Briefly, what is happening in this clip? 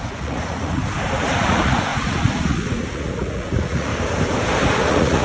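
Small waves breaking and washing up the shore.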